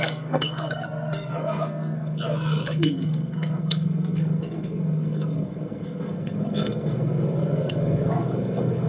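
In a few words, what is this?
spoon on bowl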